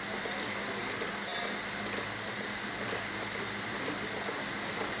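Colour printer running as a sheet of printed business cards feeds out. It makes a steady hum and hiss with regular soft ticks.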